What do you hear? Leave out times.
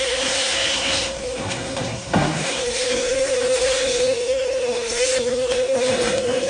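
Vacuum cleaner running with a steady whine, its hose nozzle scraping over a car's floor pan and sucking up dirt and debris in crackles.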